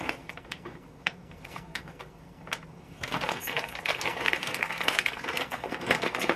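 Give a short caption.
Wood chunks dropped by hand into a smoker's metal wood-chip cup, clicking and clattering against the metal and each other. A few scattered clicks come first.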